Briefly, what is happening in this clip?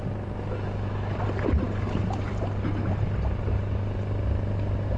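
Steady low mechanical hum of a running motor.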